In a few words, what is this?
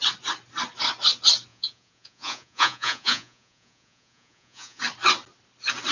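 paintbrush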